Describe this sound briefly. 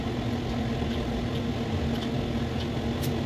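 Small wall-mounted extractor fan of a homemade airbrush spray booth running steadily, a hum with rushing air and a few faint clicks.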